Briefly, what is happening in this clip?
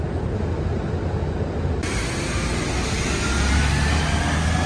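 Road traffic: a low, steady rumble of passing vehicle engines.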